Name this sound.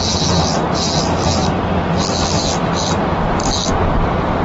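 insect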